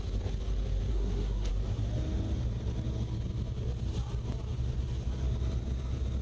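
Steady low drone of a vehicle driving along a wet road, heard from inside its cabin, with tyre hiss and a couple of light clicks or rattles partway through.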